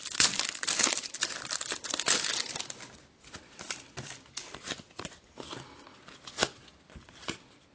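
Foil wrapper of a Panini Adrenalyn XL trading-card pack being torn open and crinkled for about three seconds, then quieter scattered clicks and rustles as the glossy cards are pulled out and flicked through.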